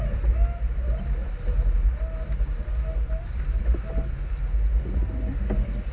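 Wind buffeting the camera's microphone and water rushing past the hull of a small sailboat under way in a fresh breeze, a steady heavy rumble. Short faint squeaks come through now and then.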